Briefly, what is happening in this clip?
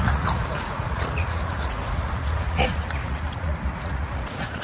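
Footsteps crunching on a gravel-and-dirt path at a walking pace, with scattered short clicks and a steady low rumble on the microphone.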